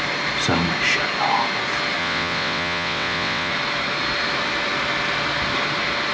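Loud, steady whoosh of an electric fan running close to the microphone, with a faint steady hum in it. A couple of short clicks come about half a second in.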